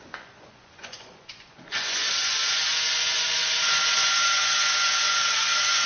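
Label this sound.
electric screwdriver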